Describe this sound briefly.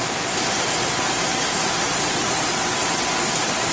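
Steady rushing noise of equipment cooling fans and air handling, unchanging in level, with faint steady tones running through it.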